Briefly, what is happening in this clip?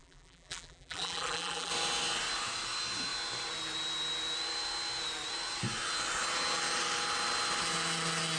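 A click.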